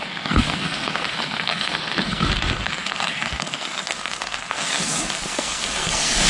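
Rain pattering on the fabric of an MSR Elixir 1 tent, heard from inside: many light, irregular taps over a soft hiss, with a brief louder rush of noise near the end.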